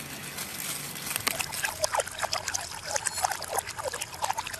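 A steady outdoor hiss for about two seconds, then a cut to small water sounds in a metal cup: a run of quick drips, plips and trickles stirred by a spoon.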